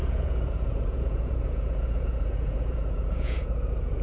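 Harley-Davidson V-twin motorcycle running steadily while being ridden, a continuous low rumble with road noise. A brief hiss comes about three and a half seconds in.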